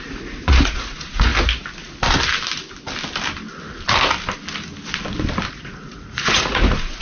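Footsteps crunching over rubble and litter on the floor, in irregular steps, with louder crunches about half a second in and near the end.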